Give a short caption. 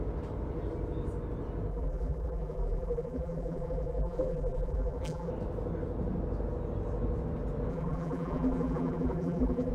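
Commuter train running at speed, heard from inside the carriage: a steady rumble of wheels on rails with a droning hum from the drive, and a few short clicks.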